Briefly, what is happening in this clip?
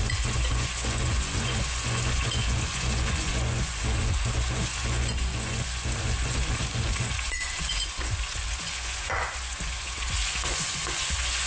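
Beef cubes and browned onion sizzling in oil in a nonstick pan, stirred with a spatula that scrapes and clicks against the pan now and then.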